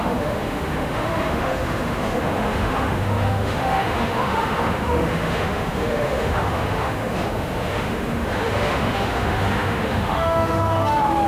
Ascolto il tuo cuore, città. I listen to your heart, city. Several chapters **SCROLL DOWN FOR ALL RECORDINGS** - Round Midnight April Friday with pipes sounds in the time of COVID19: soundscape.
"Round Midnight April Friday with pipes sounds in the time of COVID19": soundscape.
Chapter CLXVIII of Ascolto il tuo cuore, città. I listen to your heart, city
Friday, April 16th, 2021. Fixed position on an internal terrace at San Salvario district Turin, at the end I play some plastic and metal pipes (for electrical installation).
One year and thirty-seven days after emergency disposition due to the epidemic of COVID19.
Start at 11:58 p.m. end at 00:15 a.m. duration of recording 16’48”
Torino, Piemonte, Italia